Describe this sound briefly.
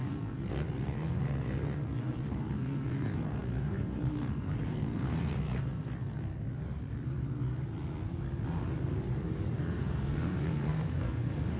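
450-class motocross bike engines running under race load, loud and continuous.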